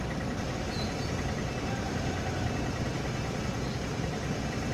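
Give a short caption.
Ship's engine running steadily.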